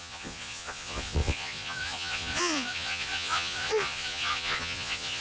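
A steady crackling hiss, like frying or light rain, with a few faint chirps scattered through it and a brief falling voice-like sound about two and a half seconds in.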